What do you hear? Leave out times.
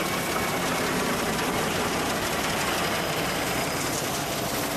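Heizohack drum wood chipper running under load, its drum chipping brushwood and crown material fed in by the crane, a steady, dense mechanical noise.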